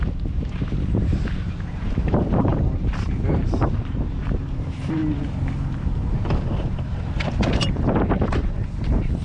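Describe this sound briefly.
Wind buffeting the microphone: a heavy, gusting low rumble.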